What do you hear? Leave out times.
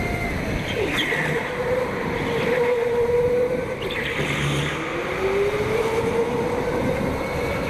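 Go-kart engine running hard under the seat, its pitch dipping in the corners and climbing again on the straights.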